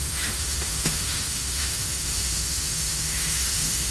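A steady, even hiss over a low hum, of the kind heard as a faint sizzle, with a couple of light clicks about half a second and a second in.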